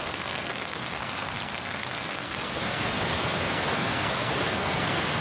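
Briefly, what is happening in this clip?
Mountain stream rushing over rocks.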